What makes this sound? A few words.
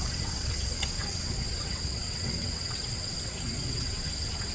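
rooster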